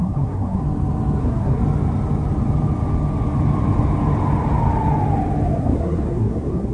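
Space recording of Saturn's rings turned into sound: a dense, low rumbling drone with faint steady tones over it. From about two and a half seconds in, one tone slowly slides down in pitch until near the end.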